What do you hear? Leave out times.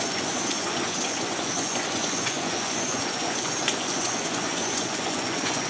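Steady rain falling on floodwater and a wooden porch: an even hiss with scattered drop ticks.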